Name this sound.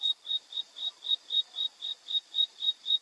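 cricket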